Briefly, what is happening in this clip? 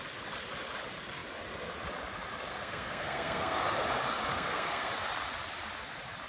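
Ocean surf breaking and washing up a sandy beach.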